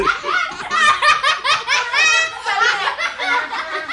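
Two young girls and a man laughing hard together, the girls' high-pitched, rapid laughter loudest, with one long high squeal of laughter about two seconds in.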